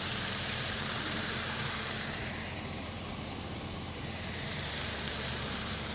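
Marinated chicken breasts frying in a non-stick pan over high heat, sizzling steadily. The sizzle softens for a couple of seconds midway, then comes back.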